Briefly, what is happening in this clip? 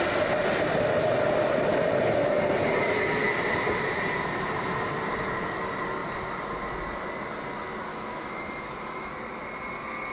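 Electric multiple-unit trains running: a rising electric whine as one pulls away.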